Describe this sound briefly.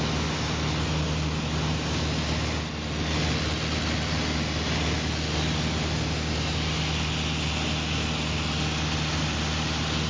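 Piper PA-28-161's four-cylinder Lycoming engine and propeller running steadily in flight, heard as a constant drone inside the cockpit.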